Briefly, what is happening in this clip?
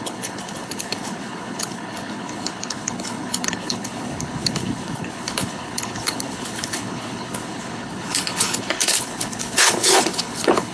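Steel machinist's vise parts and hand tools being handled: irregular metal clinks, knocks and scrapes.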